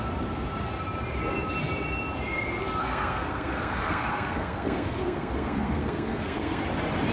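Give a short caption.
Kintetsu train pulling slowly into an underground station platform. Its wheels rumble on the rails.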